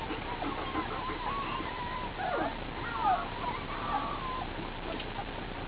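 Four-week-old German Shepherd puppies whining: a string of wavering whimpers, a few sliding down in pitch, dying away about four and a half seconds in.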